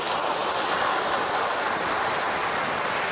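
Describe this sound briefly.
Ocean surf breaking and washing up a sandy beach.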